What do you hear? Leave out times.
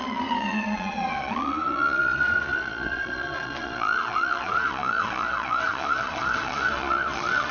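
Emergency vehicle siren: a long wail that falls slowly, sweeps back up and holds.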